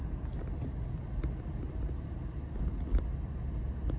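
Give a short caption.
Car cabin noise while driving slowly: a steady low rumble of tyres and engine.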